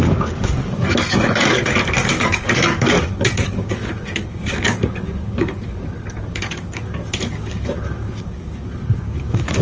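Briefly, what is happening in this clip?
Cordless driver unscrewing the worm-drive clamp ring at the base of a VacuFlush toilet, with irregular clicking and metal clatter as the band is loosened and handled.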